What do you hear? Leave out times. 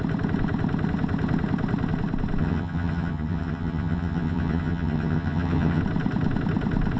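Single-cylinder diesel engines of two-wheel walking tractors running steadily, a fast even chugging.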